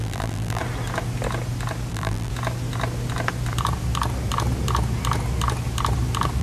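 Fujifilm X-S10's in-body image stabiliser malfunctioning: the stabilised sensor unit ticks and knocks over and over, faint and uneven at first, then louder and steady at about three clicks a second from about three and a half seconds in. A steady low hum runs underneath. The owner takes this for a bug in the stabiliser.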